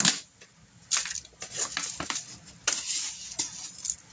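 Cardboard oats canister with a plastic lid being handled and shaken. The oats inside give a run of short, irregular rustling, crunching scrapes and knocks.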